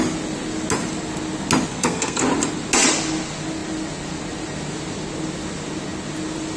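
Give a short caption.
Hand tools on metal as the clutch and variator nuts of a Honda PCX scooter are tightened with a torque wrench: scattered sharp clicks and clanks.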